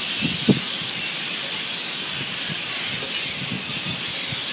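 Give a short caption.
A large flock of dark birds calling all together in a dense, continuous chorus of squeaky chirps, with irregular low thumps under it.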